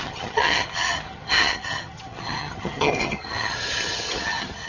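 Glass wine bottles clinking as one is handled and drawn from a floor rack, with a woman's sharp breaths a couple of times early on.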